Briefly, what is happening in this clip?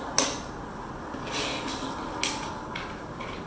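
LEGO bricks clicking as they are handled and fitted together.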